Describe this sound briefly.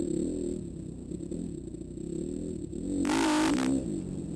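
Dirt bike engine working up a steep off-road climb, its pitch rising and falling as the throttle is worked.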